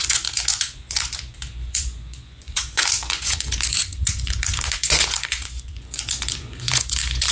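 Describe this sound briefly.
Foil wrapper of a Pokémon TCG booster pack crinkling and tearing as it is worked open by hand.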